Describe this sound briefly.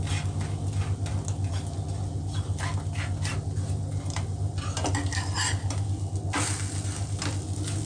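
Egg and flatbread frying in a non-stick pan, sizzling under a steady low hum, while a metal spoon clinks and scrapes against the pan a number of times, with a few sharper knocks standing out.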